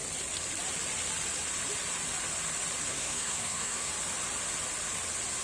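Water pouring in a heavy stream from an overhead barrel tank shower, splashing onto a person and the concrete floor below. It swells just at the start as the valve is opened, then runs steadily.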